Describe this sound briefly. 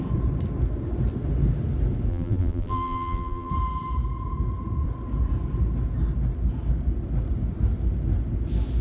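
The air whistle of an R1/9 subway train sounds in repeated long single-pitched blasts.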